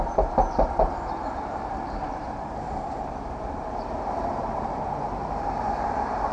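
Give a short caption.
A quick run of about six sharp raps at a front door, over a steady background drone with scattered single knocks.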